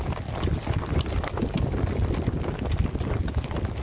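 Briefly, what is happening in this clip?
Wind buffeting the microphone.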